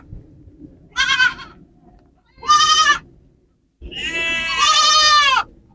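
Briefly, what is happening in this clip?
Young goats bleating over and over.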